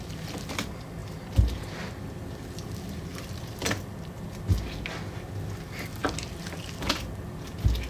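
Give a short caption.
Wet, gritty slime from a soaked earthen excavation block squelching as a hand squeezes it, with irregular plops as clumps fall back into a glass bowl.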